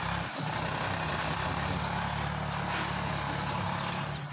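Sonalika 35 and Powertrac Euro 60 tractors' diesel engines running steadily under heavy load, as one tractor drags the other backwards in a tug-of-war.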